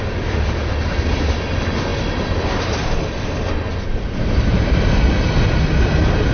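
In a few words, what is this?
freight train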